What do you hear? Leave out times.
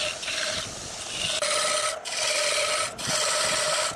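A hand tool scraping and cutting against wood spinning on a woodturning lathe, in many short repeated strokes over a steady hum.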